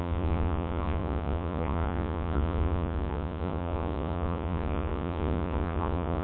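Kayak paddle strokes through river water: the blades dip and pull with small splashes over a steady wash of water against the sit-on-top kayak's hull.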